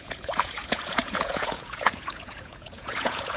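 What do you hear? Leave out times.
A dog wading in shallow river water, its legs making small, irregular splashes and trickling sounds as it moves.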